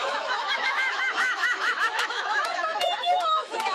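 Several people laughing and talking over one another, with one high-pitched laugh going in quick repeated pulses through the middle.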